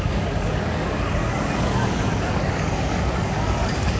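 Traffic on a wet city street: cars and a motorcycle passing with tyre hiss and engine noise, over the chatter of a crowd on the pavement.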